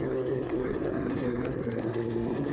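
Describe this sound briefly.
Snowmobile engines running hard.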